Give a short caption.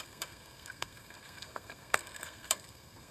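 Small metal clicks and clinks of a hurricane lantern being handled, its wire frame and globe fittings knocking. A few sharp clicks stand out.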